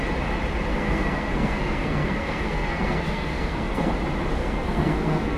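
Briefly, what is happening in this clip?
Running sound inside a JR Hokkaido KiHa 201 series commuter diesel railcar: a steady rumble of the diesel engine and wheels on the rail.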